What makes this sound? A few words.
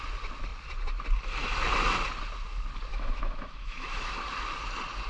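water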